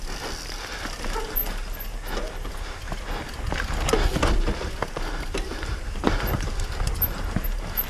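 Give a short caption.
Mountain bike ridden fast down a rough dirt forest trail: tyres rumbling over dirt and roots, with frequent knocks and rattles from the bike over a steady low rumble.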